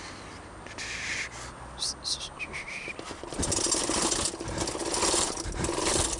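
Bicycle rolling over paving stones and then bumping down a flight of stone steps, picked up by a helmet-mounted camera: a rough rumble that turns into a louder, juddering clatter about three and a half seconds in, cutting off abruptly near the end.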